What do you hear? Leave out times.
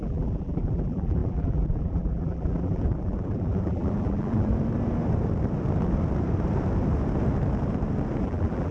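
Ginetta G4 race car's 1500cc engine running at speed on track, heard from on board with wind noise on the microphone.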